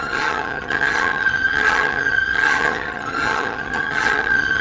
Morning Star Ridge, Lamy, NM, USA - Squeaky Windmill Pumping Water in a New Mexico Desert
Listen to this giant old rusty windmill speed up and slow down as the wind helps it pump water for thirsty cattle in this gorgeous high desert of New Mexico.
New Mexico, United States of America, 20 February 2020